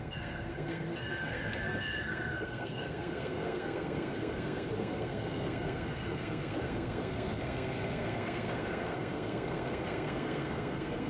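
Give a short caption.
Commuter train rolling loudly over the rails, a steady roar of wheels and undercarriage.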